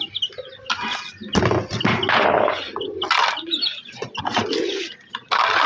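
Hard plastic feed boxes knocking and clattering as they are handled and set down on concrete, in uneven bursts, with birds calling in the background.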